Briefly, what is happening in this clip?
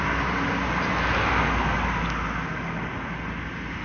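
Passing road or rail traffic.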